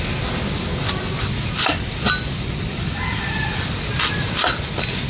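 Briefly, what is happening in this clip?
Cleaver slicing through a sweet potato and striking a wooden chopping block.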